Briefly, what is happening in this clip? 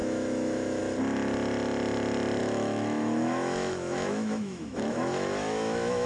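Six-litre engine of a Geiser Brothers trophy truck under full throttle from the race start.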